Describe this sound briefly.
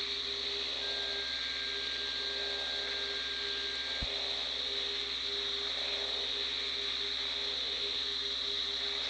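Dense chorus of many frogs calling together at an explosive breeding aggregation, merging into a steady, unbroken drone with a shrill high layer and a lower pulsing layer.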